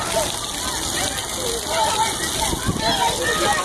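Splash-pad water jets spraying in a steady hiss, with children's voices over it.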